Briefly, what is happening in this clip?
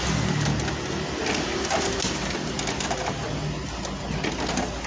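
Scattered plastic clicks and knocks as drum units and parts are handled and seated back into a Kyocera ECOSYS M6630 colour laser printer, over a faint steady low hum.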